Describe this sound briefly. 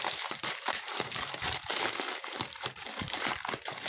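A mail package's wrapping being torn open and handled.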